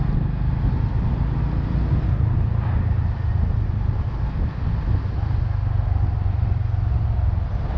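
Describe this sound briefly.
Steady low rumble of a motorbike riding along a city street, heard from the rider's seat, with the surrounding motorbike traffic mixed in.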